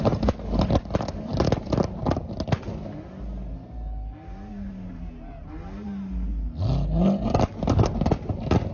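C7 Chevrolet Corvette V8 revved hard at the start and again about six and a half seconds in. Each rev is followed by a rapid string of exhaust pops and crackles as the revs fall.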